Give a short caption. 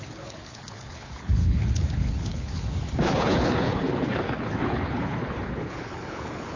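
Two loud booms.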